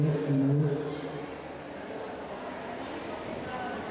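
Two short held voice-like tones in the first second, then the steady murmur of a crowd talking in a large hall.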